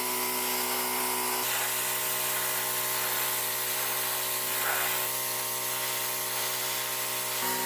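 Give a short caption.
Small portable airbrush compressor switching on and running steadily, a hum with a hiss of air as the airbrush sprays paint.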